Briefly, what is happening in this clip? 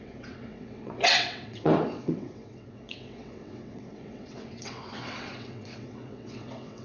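Close-miked eating sounds from a man eating rice and sardines by hand.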